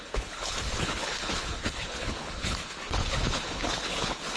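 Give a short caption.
Footsteps in snow as a runner moves along a snowy trail, with wind rumbling on the microphone.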